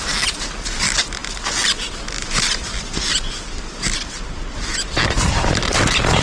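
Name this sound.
footsteps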